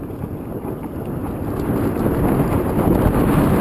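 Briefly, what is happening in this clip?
Wind rushing over the microphone while a mountain bike rolls fast down a dirt singletrack, with tyre and frame rattle from the trail.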